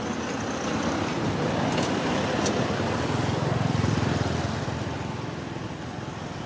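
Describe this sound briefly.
Low rumble of a passing motor vehicle.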